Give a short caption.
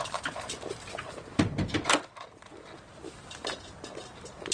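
Goats feeding from bowls and moving about on straw: many small clicks and crunches.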